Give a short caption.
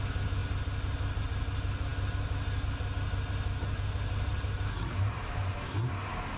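A few clicks.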